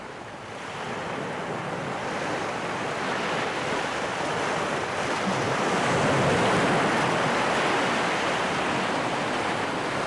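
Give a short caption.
Ocean surf on the film's soundtrack.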